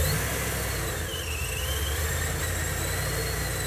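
Supercharged 6.0-litre LS V8 firing on its first start on a base tune with added fuel: it catches with a surge right at the start, then keeps running steadily with a deep rumble. A thin high whine sits over it.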